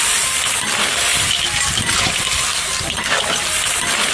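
Clams, chicken pieces and green peppers sizzling in a hot iron wok while a metal ladle stir-fries them, with a steady hiss and frequent sharp clicks from the stirring.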